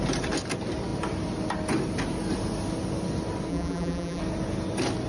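Automatic shoe toe-lasting machine running: a steady mechanical hum and rumble with scattered sharp clicks and clacks.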